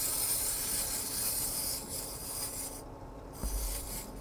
Sound effects > Objects / House appliances
A toy robot being wounded up and then it walks.